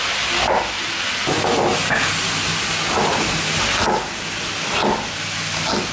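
A chef's knife chopping red onion on a plastic chopping board, a sharp knock about once a second, over a steady sizzle from meat and peppers frying in a pan.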